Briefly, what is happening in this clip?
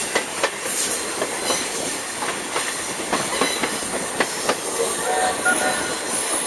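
Steam-hauled passenger train running, heard from beside an open coach window: a steady rush of wheel, rail and wind noise with clickety-clack from the wheels.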